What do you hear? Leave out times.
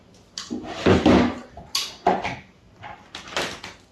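Irregular knocks and clatter of things being handled and set down, about eight separate hits.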